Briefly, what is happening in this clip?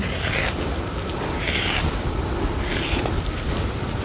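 Partly retted flax stems being scraped by hand with the thumb and fingernail to strip the broken woody shives off the fiber (hand scutching): a run of faint, irregular scratching strokes.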